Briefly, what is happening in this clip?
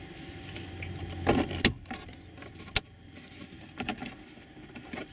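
Plastic clicks, knocks and scraping as a plastic trim tool pries the air-vent surround out of a Honda CR-V dashboard, its clips snapping loose. The clicks are irregular.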